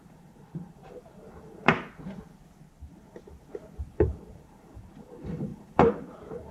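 Cylindrical 18650 battery cells handled and knocked against a wooden table: three sharp knocks about one and a half, three and a half and five and a half seconds in, with light handling clicks between.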